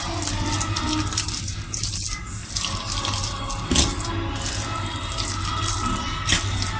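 A spatula stirs a soft, wet mash of sweet potato loosened with milk and cream in a glass bowl, squelching and scraping against the glass, with a couple of light knocks. A low steady hum runs underneath.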